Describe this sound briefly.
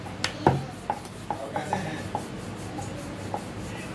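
Wooden rolling pin rolling out thin dough on a round wooden board (chakla): rubbing, with irregular light knocks of wood on wood as the pin is pushed back and forth.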